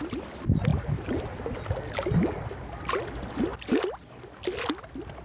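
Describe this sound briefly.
Shallow water lapping and splashing at the shore, with many irregular small splashes and clicks.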